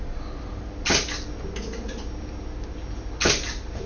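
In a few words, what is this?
camera shutter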